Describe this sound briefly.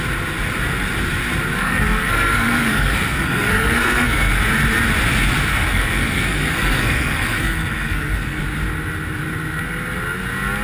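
Ski-Doo 800 two-stroke snowmobile engine running on a trail ride, its pitch repeatedly rising and falling as the throttle is opened and eased.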